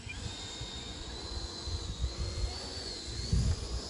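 Whine of a 70 mm electric ducted fan on an FMS Avanti RC model jet, steady and then rising in pitch near the end, over gusty wind rumble on the microphone.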